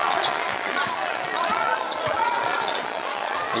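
Basketball being dribbled on a hardwood court, a string of short taps, over the steady noise of a large arena crowd.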